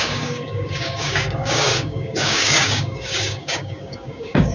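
Hands crumbling and rubbing damp sand: gritty rasping scrapes come in bursts. A sudden thump near the end is the loudest sound.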